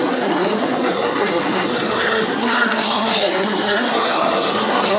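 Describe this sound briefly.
Stock-car engines running at racing speed around an oval, several at once, their pitch sliding slowly up and down as the cars come past and go away.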